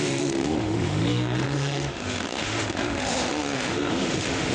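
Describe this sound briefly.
Motocross dirt bike engine revving hard. The pitch climbs and drops again and again as the rider accelerates, shifts and backs off around the track.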